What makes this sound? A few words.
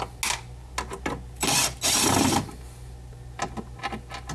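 impact driver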